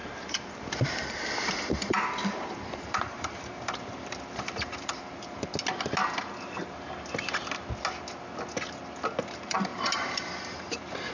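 Hand tools clicking and clinking on metal engine parts in a series of irregular sharp clicks and knocks as bolts around the water pump and idler pulley are worked loose, the loudest about a half, one and a half and five and a half seconds in.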